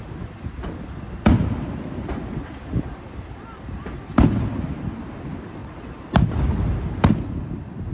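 Aerial firework shells bursting: four sharp booms, the last two close together, each followed by a rolling low rumble, with a few fainter pops between them.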